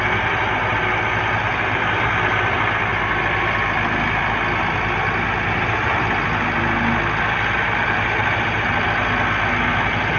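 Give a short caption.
Cat 130G motor grader's diesel engine running steadily while the blade cuts and pushes soil.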